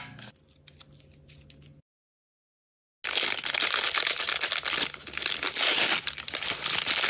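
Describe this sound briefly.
Light clicks and taps as a tiny plastic toy accessory is handled between fingertips, with one sharper click among them.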